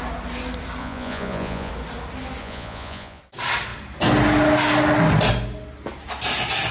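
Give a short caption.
Tyre changing machine mounting a tyre onto a wheel rim.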